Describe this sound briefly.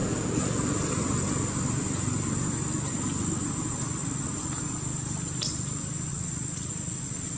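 Outdoor ambience: a steady high-pitched insect drone over a broad background hiss.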